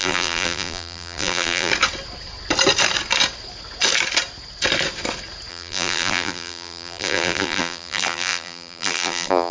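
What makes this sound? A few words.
hoe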